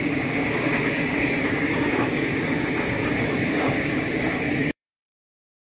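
Jet aircraft engine noise from a flying display: a loud, steady rushing roar. It cuts off suddenly to silence about four and a half seconds in.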